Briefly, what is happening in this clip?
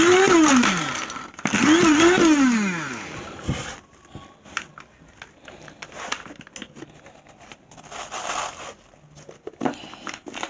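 Blender grinding dried rose petals into powder, run in short pulses.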